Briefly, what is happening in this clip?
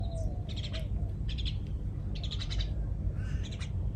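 Wild birds calling outside.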